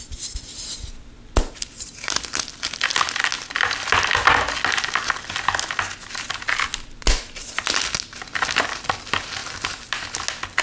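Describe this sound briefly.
Blocks of crunchy gym chalk being crushed and crumbled by hand: dense, irregular dry crunching and crackling.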